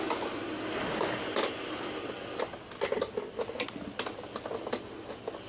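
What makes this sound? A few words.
plastic toy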